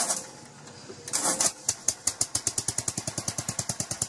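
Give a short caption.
1945 Gravely Model L walk-behind tractor's single-cylinder engine being cranked in three short bursts.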